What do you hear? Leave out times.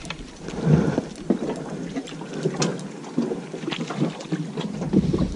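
Wind buffeting an action-camera microphone on a small boat, with water moving against the hull.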